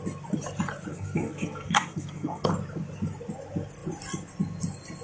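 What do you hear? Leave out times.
Light clicks and rustling from a phone in its plastic sleeve and its cardboard box being handled, over a low steady hum with a quick regular pulse.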